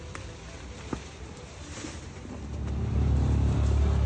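A few light clicks in the first second or so, then a low motor-vehicle engine rumble that swells up steadily over the last second and a half.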